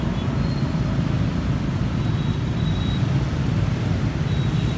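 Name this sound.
rumble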